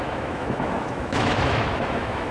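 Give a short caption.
Aerial firework shells bursting overhead.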